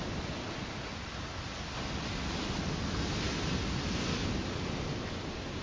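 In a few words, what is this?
ocean waves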